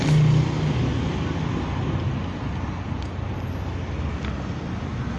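Low steady hum of a vehicle engine running close by, which fades about half a second in and leaves a steady rumble of street traffic.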